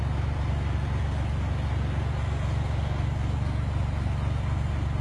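Steady low vehicle rumble with a constant wash of road noise, unchanging throughout.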